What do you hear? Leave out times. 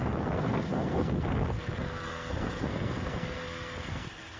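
Motorcycle engine running under way, its pitch rising and falling as the throttle opens and closes.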